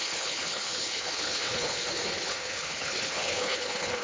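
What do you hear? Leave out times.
Electric motor of an industrial stand stirrer running steadily, turning its stainless shaft and impeller discs.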